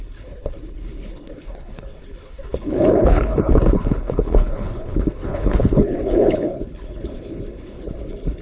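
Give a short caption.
Muffled underwater water noise heard through a submerged camera housing: water sloshing and rushing past in uneven surges.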